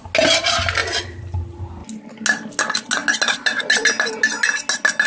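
A steel bowl knocks once on a pressure cooker and clam meat is scraped into the pot. Then a steel spoon stirs the rice, clinking against the pot about four times a second with a short metallic ring.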